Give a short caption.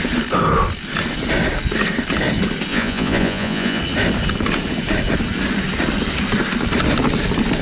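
Mountain bike riding fast down a muddy dirt singletrack, heard from a camera on the bike or rider: steady tyre rumble and the bike rattling over bumps, with wind buffeting the microphone.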